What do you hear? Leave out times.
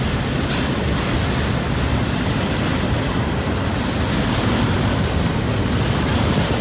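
Double-stack intermodal well cars loaded with shipping containers rolling past close by: steady steel-wheel-on-rail noise with a running rattle of the cars.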